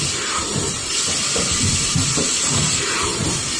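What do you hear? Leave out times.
Automatic KN95 mask production line running: a steady rush of machine noise.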